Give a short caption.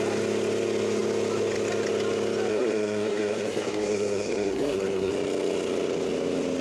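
Farm tractor's diesel engine working hard under full load, pulling a weight-transfer sled in a tractor pull. It is a loud, steady drone that holds its pitch.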